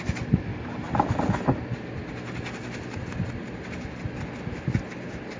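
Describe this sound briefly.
A flat bristle paintbrush scrubbing dry-brush strokes of latex paint over a textured concrete statue, a soft scratchy rustle with a few brief louder strokes, over a steady low hum.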